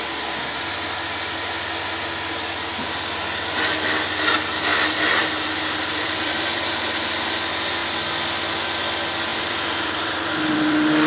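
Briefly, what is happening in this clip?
Shop vacuum running with its hose held at the cutter, over a Tormach PCNC 1100 CNC mill's spindle milling a UHMW plastic disc.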